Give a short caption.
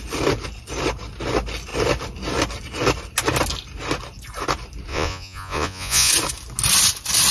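Metal spoon scraping and chipping at a bag of hard, frozen-together Sonic nugget ice, in loud bursts of many quick strokes. Crunching of ice being chewed comes in between the scraping bursts.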